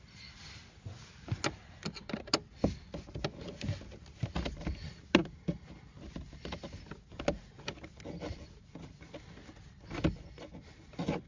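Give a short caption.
Irregular clicks, knocks and rattles of plastic dashboard trim, a head unit and its wiring being handled and fitted by hand.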